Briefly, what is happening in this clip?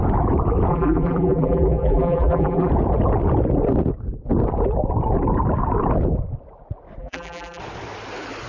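Stream water rushing and gurgling close to a GoPro's microphone, the sound jumping abruptly in level and character several times where clips are cut together.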